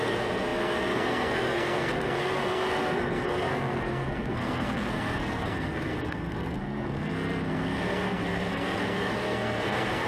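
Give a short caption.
Dirt-track SportMod race car's V8 engine heard from inside the car at racing speed, the pitch dropping as the driver lifts into each turn and climbing again as he accelerates down the straights, over and over.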